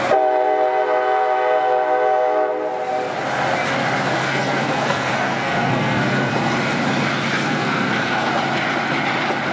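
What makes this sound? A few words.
train horn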